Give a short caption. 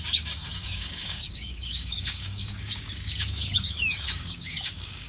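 Mixed aviary finches, European goldfinches and shaft-tail finches among them, chirping and twittering continuously.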